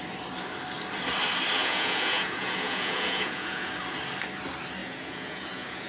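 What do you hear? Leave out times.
Canister vacuum cleaner running, its metal wand sucking dust out of a robot vacuum's dustbin. The rushing sound gets louder a few times as the nozzle is worked over the bin.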